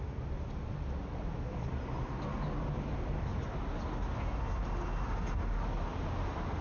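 City street ambience: a steady low rumble of traffic, rising for a moment a little past halfway.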